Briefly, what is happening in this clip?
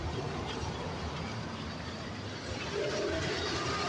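A car passes close by on the road.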